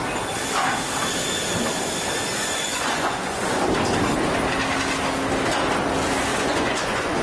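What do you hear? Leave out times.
Machinery on a log-processing sawmill line running.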